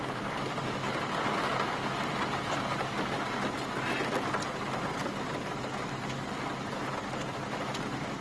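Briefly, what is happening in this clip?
Heavy rain falling on the roof and body of a small camper van, an even, steady hiss, with a low steady hum beneath it.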